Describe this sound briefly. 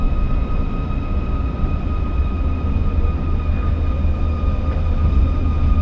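Osaka Monorail train running along its elevated guideway, heard from inside the front car: a steady low rumble.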